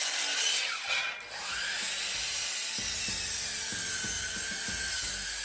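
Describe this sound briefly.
DeWalt DWS780 12-inch sliding miter saw cutting through three stacked 4x4 timbers in a single pass, its 15-amp motor whining over the rasp of the blade in the wood, the whine wavering in pitch with the load.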